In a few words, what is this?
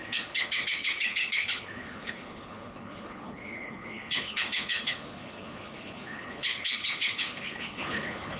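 hornbill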